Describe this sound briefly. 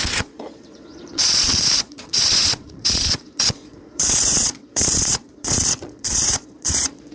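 Electric arc welding on steel, crackling and sizzling in a series of short welds that start and stop abruptly, with brief gaps between them.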